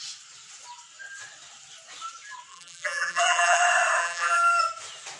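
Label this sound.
rooster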